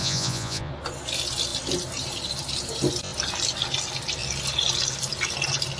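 Tap water running into a plastic colander of sliced potatoes in a steel sink, with a hand swishing and rubbing the slices so the water splashes and drains.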